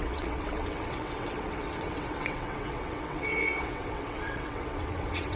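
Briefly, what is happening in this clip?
Water being poured into a steel pot of chicken curry.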